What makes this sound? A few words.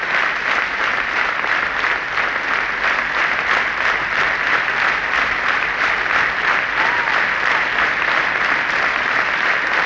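applause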